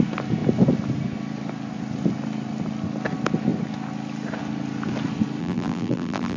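Small vehicle engine running at a steady low hum, with wind on the microphone and a few light knocks.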